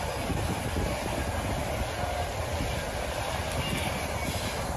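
Passenger train passing on the main line: wheels running on the rails as the train goes by.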